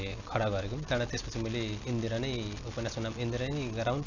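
A man speaking Nepali in conversation: continuous talk with no other sound standing out.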